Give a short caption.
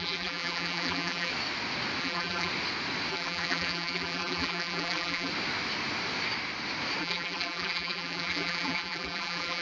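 Swollen river rushing past a bridge: a steady, loud noise of fast floodwater, the river in spate after Tropical Storm Agatha.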